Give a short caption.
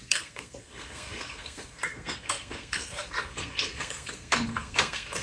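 Metal spoons clicking and scraping against bowls, with chewing and slurping of fried rice and soup. A steady low rumble runs underneath.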